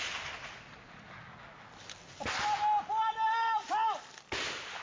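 Gunfire in a firefight: sharp shots with echoing tails, one at the start, another about two and a half seconds in and a third about four and a half seconds in. Between them, a man's long high-pitched shout.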